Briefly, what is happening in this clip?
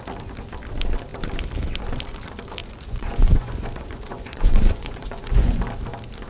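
A flock of saffron finches feeding on grain on a platform: scattered light ticks of beaks pecking at seed and small feet hopping, with a few faint short chirps.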